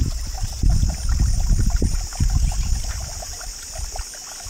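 Wind buffeting the microphone: irregular low rumbling gusts, strongest in the middle and easing near the end, over a faint steady high hiss.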